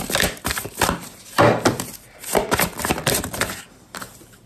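A deck of oracle cards being shuffled by hand: a quick run of card snaps and slaps, with one louder knock about one and a half seconds in, tailing off near the end.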